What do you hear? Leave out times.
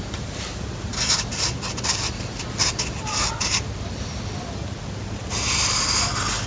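Black felt-tip marker drawing on paper: a run of short, faint scratchy strokes.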